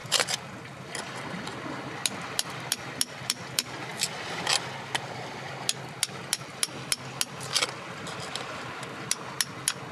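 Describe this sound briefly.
Small pointed hand tool chipping and tapping at rock and packed dirt.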